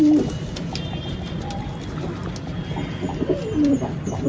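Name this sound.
pigeon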